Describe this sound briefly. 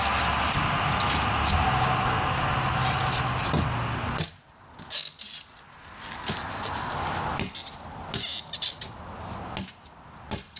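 Cold Steel Bushman knife's steel blade chopping into the edge of a sheet of half-inch plywood.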